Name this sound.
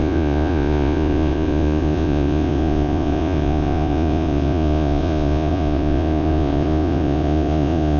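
motorcycle engine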